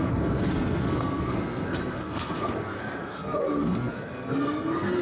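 A siren wailing, its pitch rising and falling about once a second, over the dying rumble of a building collapsing in an explosive demolition. A sharp crack comes about two seconds in.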